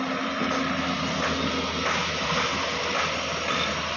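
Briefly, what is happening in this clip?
JCB 205 tracked excavator at work digging soil: diesel engine running with a steady hydraulic hum, under frequent sharp knocks and clanks from the bucket and arm.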